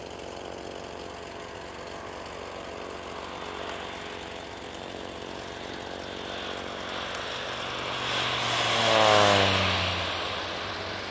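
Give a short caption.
Air Tractor AT-502 crop-duster's PT6A turboprop engine and propeller drone steadily as the plane flies.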